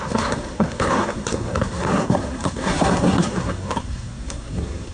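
Small blade cutting the clear packing tape on a cardboard box: a run of irregular scratches and taps on the cardboard, thinning out about three and a half seconds in.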